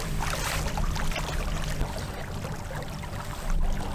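Kayak's battery-powered electric motor running at reduced speed with a steady low hum, under water splashing and lapping against the hull.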